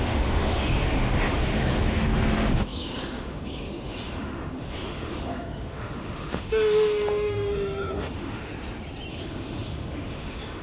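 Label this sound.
birds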